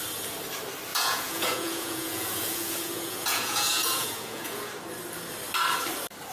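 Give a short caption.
Metal serving spoons clinking and scraping against stainless-steel bowls as food is served onto glass plates: a few separate sharp clinks.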